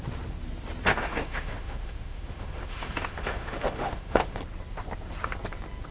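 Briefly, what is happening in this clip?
Paper pages of a small instruction booklet rustling and flicking as it is picked up and leafed through.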